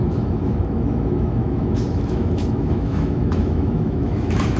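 Steady low background hum with a few soft knocks and clicks from hands handling soap, most of them shortly before the end.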